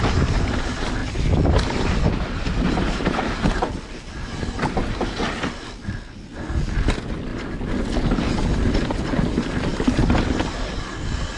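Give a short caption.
Mountain bike descending a rain-wet downhill trail. Tyres run over the dirt while the chain and frame rattle and knock over bumps, steadily throughout.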